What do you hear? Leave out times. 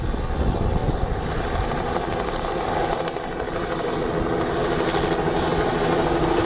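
A light helicopter's rotor and engine running loud and steady with a held whine as it flies in and hovers low over the ground.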